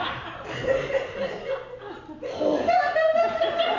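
Audience laughter in a theatre, mixed with a man's drawn-out voice held on one pitch in the last second or so.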